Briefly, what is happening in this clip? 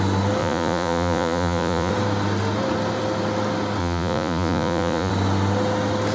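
Bulldozer diesel engine running steadily under work, a deep drone with a whine over it that wavers slightly in pitch.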